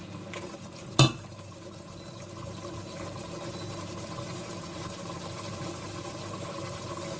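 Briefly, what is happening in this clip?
A silicone spoon stirring a thick simmering stew in a stainless steel pot, with a few knocks of the spoon against the pot.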